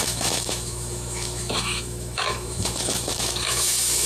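A mostly quiet small room holding a few faint clicks and rustles, with a short hiss about two and a half seconds in.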